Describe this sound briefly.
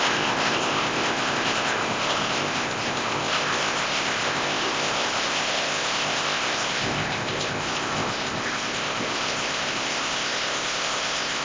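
Heavy rain pouring down steadily and loudly, falling on a metal shed roof overhead and on the yard around it.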